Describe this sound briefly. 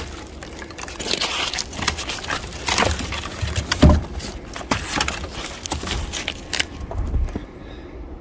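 Sticks and logs knocking and clattering as a gloved hand rummages through a woodpile, pulling pieces loose. The sound comes in irregular bursts of knocks and rattles.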